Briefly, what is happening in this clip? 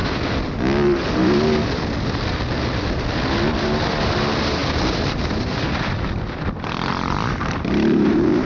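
Dirt bike engine under way, revving up in pitch and dropping back again and again as the rider works the throttle, over a steady rush of wind and trail noise.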